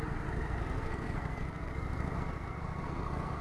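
Kawasaki Vulcan 900's V-twin engine running steadily as the motorcycle rides through a turn, with wind noise on the microphone.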